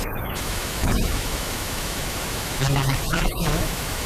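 A man speaking into microphones over a steady hiss, with a pause of about a second and a half in the middle.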